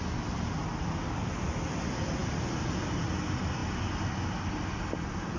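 Steady road traffic noise: an even rumble of passing cars with no single vehicle standing out.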